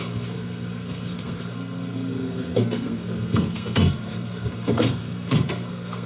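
Steel platform bed frame parts clanking and knocking as the metal bars are handled and fitted together: a string of sharp knocks starting about two and a half seconds in, over a steady low hum.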